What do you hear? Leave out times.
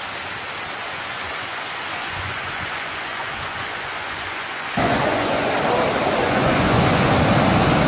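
Floodwater rushing in a swollen, muddy stream.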